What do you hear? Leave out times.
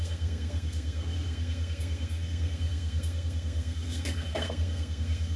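Steady low hum from the room.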